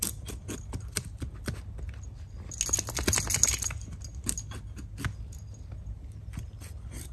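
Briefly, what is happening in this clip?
A knife working wood by hand: a run of short, crisp cracks and scrapes.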